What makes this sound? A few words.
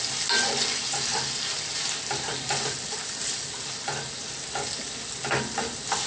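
frying pan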